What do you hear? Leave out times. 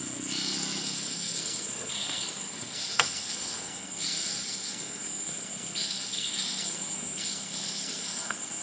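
Tropical insect chorus: a steady high-pitched trill.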